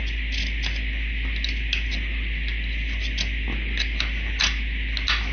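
Small sharp clicks and light scraping of a screwdriver tip and small plastic parts inside a blend door actuator's plastic housing while old grease is dug out, coming more often in the second half, with two louder clicks near the end. A steady faint hiss sits underneath.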